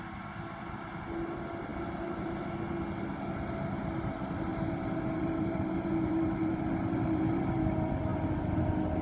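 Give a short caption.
Krone Big X 630 self-propelled forage harvester chopping grass, with a Fendt Vario tractor pulling a forage wagon alongside. The machines run with a steady, even hum that grows louder as they come closer.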